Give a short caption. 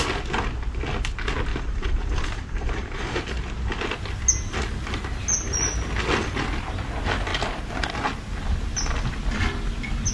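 Backyard ambience.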